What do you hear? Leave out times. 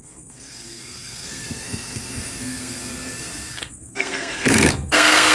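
Cordless drill running against wood.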